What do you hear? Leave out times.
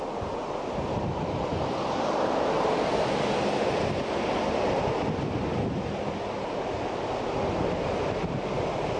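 Jet engines of an Emirates Airbus A380 running as it rolls out just after touchdown in a strong crosswind, with gusty wind buffeting the microphone.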